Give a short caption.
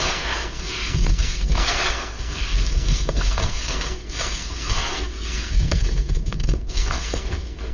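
Hands squeezing and kneading damp red sand in a basin.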